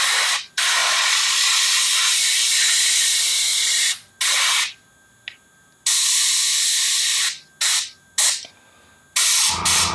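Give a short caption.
Badger Sotar 20/20 airbrush spraying paint in a series of bursts of hiss, some short.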